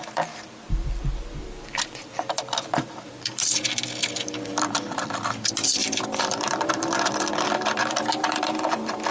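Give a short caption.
Metal fittings and screws clicking and clinking against a wooden hand plane's body and a tabletop, mixed with the scrape and creak of a screwdriver turning screws into the wood.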